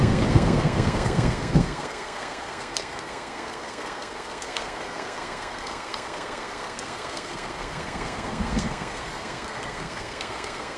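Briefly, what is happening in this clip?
Thunderstorm: steady heavy rain throughout.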